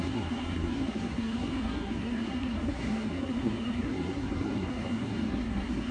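A steady machine hum of the workshop background, with a low steady tone and a faint higher whine running through it. There is a brief click at the very start.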